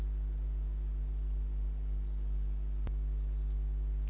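Steady low electrical hum with a few faint steady tones above it, with a single sharp click about three seconds in.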